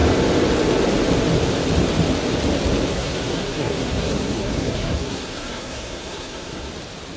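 Rain with a low rumble of thunder, fading out steadily to near silence by the end.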